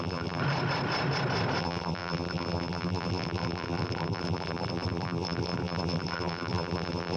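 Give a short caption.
Old optical film soundtrack crackling and hissing, with one sharp pop.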